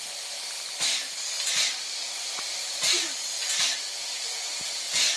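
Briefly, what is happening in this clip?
Steam locomotive 555.0153 standing at the platform, letting off steam.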